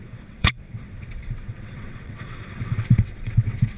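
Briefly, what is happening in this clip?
Mountain bike ridden fast down a dirt singletrack: a steady rumble of tyres on dirt and wind on the microphone, with irregular low thumps over bumps and about five sharp clicks from the bike along the way.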